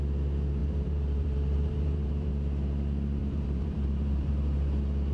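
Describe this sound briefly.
Light aircraft's engine and propeller droning steadily in cruise, heard from inside the cabin.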